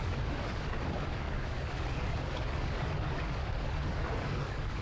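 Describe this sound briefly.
Wind buffeting the microphone over small waves washing against the granite jetty rocks: a steady rush of noise with a low rumble.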